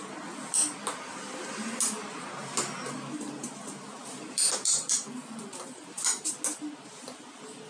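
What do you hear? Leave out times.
Irregular sharp clicks and light slaps as the hands strike each other and the body while signing, about fifteen in all.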